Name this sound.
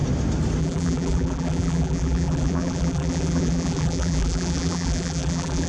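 car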